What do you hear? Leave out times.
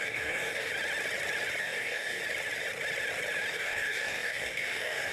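Battery-powered ride-on toy car driving: its electric drive motors and gearboxes whine steadily, with the plastic wheels rattling and scraping over the ground.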